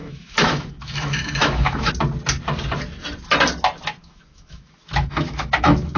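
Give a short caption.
Plastic clicks, knocks and rustling of wiring-harness connectors being handled and pushed into a Holley Terminator X EFI computer.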